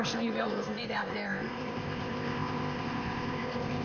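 JCB Teleskid 3TS-8T compact track loader's diesel engine running steadily as the machine turns in place on its rubber tracks, with a steady tone over the engine that stops near the end.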